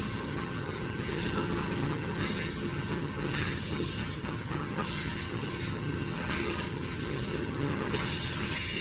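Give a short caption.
Loaded coal train's open-top coal cars rolling past close by, steel wheels rumbling and clacking unevenly over the rails.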